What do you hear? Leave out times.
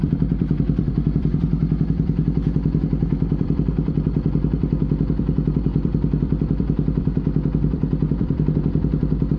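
Motorcycle engine idling steadily through an aftermarket Austin Racing slip-on exhaust.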